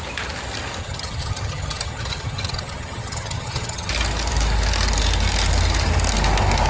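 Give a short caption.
HO-scale model train running on sectional track.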